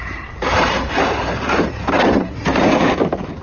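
Crunching and scraping on packed, icy snow in a run of short bursts, roughly one every half second, through the middle stretch.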